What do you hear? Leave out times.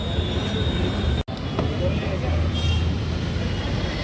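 Street traffic noise.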